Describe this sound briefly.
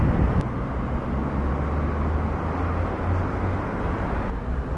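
Steady outdoor background noise of distant road traffic, heaviest in the low end. It changes level abruptly a few times where the recording is spliced.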